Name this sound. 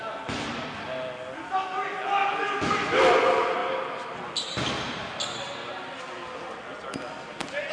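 ball bounce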